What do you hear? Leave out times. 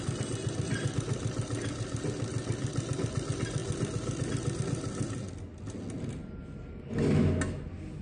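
Sahara sewing machine stitching through fabric in two fast, even runs.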